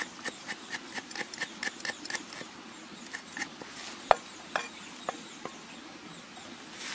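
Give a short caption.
Large heavy knife chopping lemongrass and leafy greens on a thick round wooden chopping board.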